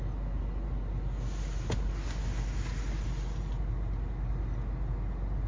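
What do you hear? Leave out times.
Steady low rumble inside a car cabin.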